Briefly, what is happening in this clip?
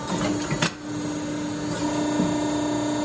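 Hydraulic forging press running, its motor and pump giving a steady hum that shifts slightly in pitch a few times as the press works a hot axe blank for punching the eye.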